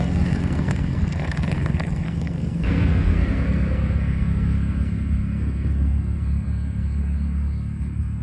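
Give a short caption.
Steady low rumble of a running car engine.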